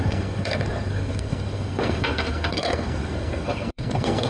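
Metal tongs clinking and knocking against a metal wok a few times as boiled eggs are turned in hot water.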